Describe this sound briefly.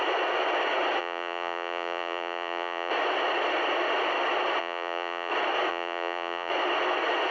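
FM radio receiver on 145.800 MHz hissing loudly and steadily while the ISS downlink is silent between transmissions.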